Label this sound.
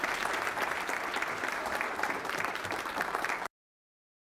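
applause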